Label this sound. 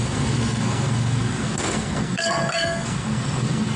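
mixing bowl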